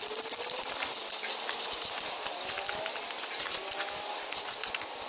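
Table knife rapidly sawing and scraping through food against a plate: quick, scratchy strokes that thin out toward the end.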